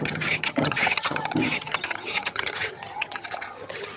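Sharp, irregular clicks and short hissy rattles from a spray paint can and its cap being handled, lasting about three seconds before it goes quieter.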